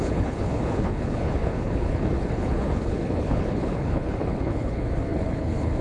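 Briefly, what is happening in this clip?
Motorcycle running on the move, its engine under a steady rush of riding noise.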